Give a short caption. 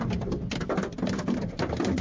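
Large hailstones pelting a car's roof and glass, heard from inside the car.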